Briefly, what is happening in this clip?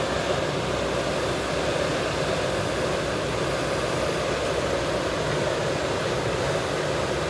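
JCB backhoe loaders' diesel engines running steadily under work, a continuous engine drone.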